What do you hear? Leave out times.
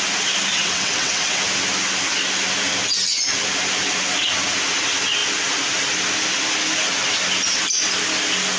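Budgerigars chirping in short, scattered bursts over a steady background hiss.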